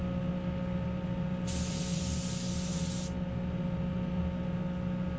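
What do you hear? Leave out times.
Gravity-feed paint spray gun spraying primer in four hissing bursts.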